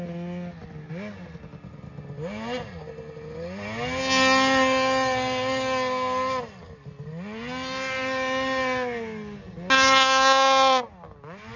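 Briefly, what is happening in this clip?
Ski-Doo 600 RS race snowmobile's two-stroke engine revving to full throttle again and again for wheelies.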